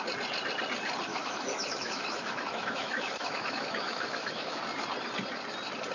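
Outboard boat engines running steadily, with faint distant voices.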